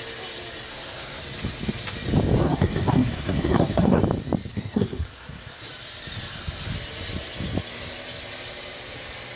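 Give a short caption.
Radio-controlled hydraulic bulldozer's electric motors and hydraulic pump whirring steadily as it tracks over ripped turf.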